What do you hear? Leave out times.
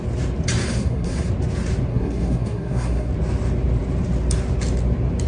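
A Devon Rex kitten raking granular cat litter in an aluminium foil pan: a few short, scratchy rustles.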